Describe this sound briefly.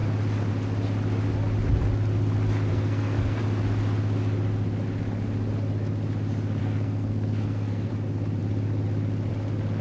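The Garinko-go icebreaker's engines running with a steady low drone, over the rushing wash of its wake and wind.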